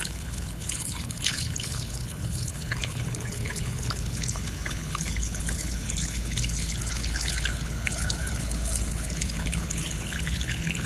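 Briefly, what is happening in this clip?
A thin stream of water pouring and splashing over a small plastic toy truck held in a hand, trickling and dripping off it, over a low steady hum.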